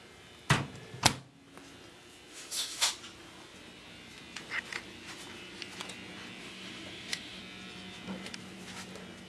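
Two sharp knocks a little over half a second in, then scuffing and a few small clicks, with a steady low hum in the second half: knocks and handling noises in a small room.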